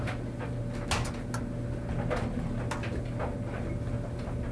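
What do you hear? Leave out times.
Laundromat sounds.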